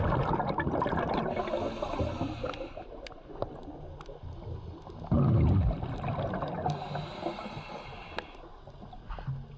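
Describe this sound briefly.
Scuba regulator breathing underwater.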